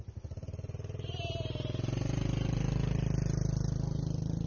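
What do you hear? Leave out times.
A small engine passing by with a fast, even pulsing beat.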